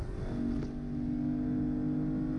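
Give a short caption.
Lexus LC500's 5.0-litre naturally aspirated V8 pulling under throttle, heard from inside the cabin.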